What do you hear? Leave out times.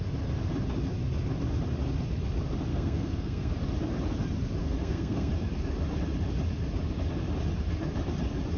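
Passenger coaches of a CRRC Tangshan-built express rushing past close by at high speed: a steady loud rumble with wheels clattering over the rail joints.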